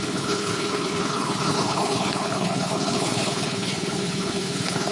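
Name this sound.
engine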